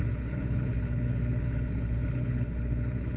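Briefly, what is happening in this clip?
Sport bike engine heard from on board, held at steady revs on the starting grid.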